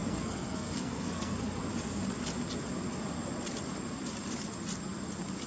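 Steady outdoor background rumble with a thin constant high whine over it, and a few faint soft crackles of dry leaves being handled by young macaques.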